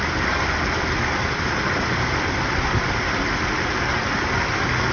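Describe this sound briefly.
Steady outdoor background noise.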